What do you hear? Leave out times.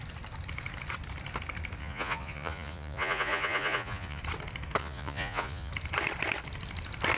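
Electric gel blasters firing in full-auto bursts: several short runs of rapid, machine-gun-like clatter.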